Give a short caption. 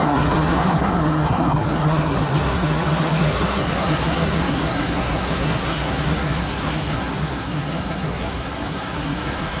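Large gongs ringing in a dense, sustained wash of overlapping tones that slowly fades.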